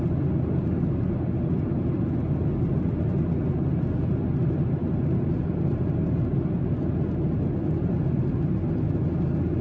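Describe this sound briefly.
Boeing 737-800 cabin noise in cruise: the steady drone of its CFM56 turbofans and the airflow past the fuselage, heard inside the cabin.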